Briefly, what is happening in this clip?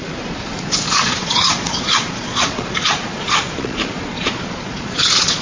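Crisp-coated karaage (Japanese fried chicken) being bitten and chewed.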